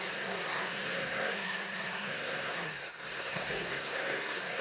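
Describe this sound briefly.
Hand-held immersion blender running in a saucepan of thin milk, leek and carrot sauce, puréeing it smooth.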